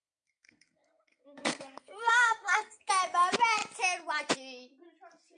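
A child's high voice, wavering and singing-like with no clear words, starting about a second in and lasting about three seconds, with a few sharp knocks mixed in.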